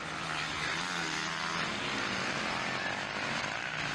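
Motocross dirt bike engines running on the track, a steady engine drone whose pitch rises and falls as the throttle is worked.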